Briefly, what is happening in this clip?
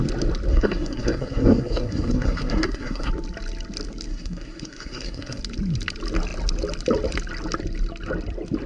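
Underwater water noise heard through a submerged camera: gurgling and sloshing over a constant low rumble, with many irregular clicks and crackles.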